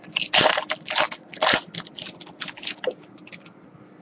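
Trading-card pack and cards being handled: a quick run of short crinkling clicks for about three seconds, then only a few faint ticks.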